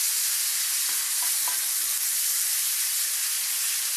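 Diced lamb sizzling steadily in hot oil in a nonstick frying pan while being stirred with a wooden spatula.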